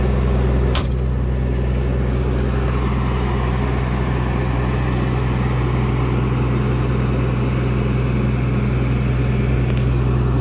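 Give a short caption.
A fire pumper truck's Cummins diesel engine idling steadily, with a few short clicks and taps over it.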